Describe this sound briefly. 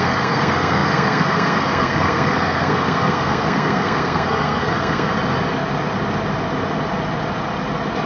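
Diesel railcar running as it pulls out of the station and moves away, its engine and wheels a steady noise.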